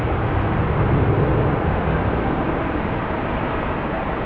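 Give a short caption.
Jet airliner engine noise, a steady rush.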